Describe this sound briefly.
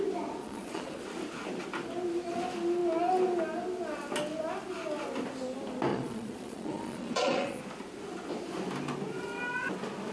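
Women's voices talking indistinctly in a small room, with scattered sharp knocks and clicks from hand weaving at a vertical kilim loom.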